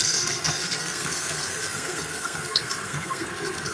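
Cooking oil sizzling in a non-stick frying pan: a steady hiss, loudest in the first second after the oil goes in.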